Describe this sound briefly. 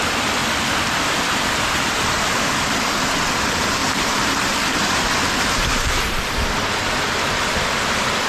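Stream water rushing steadily over a low weir and down a sloping rock slab.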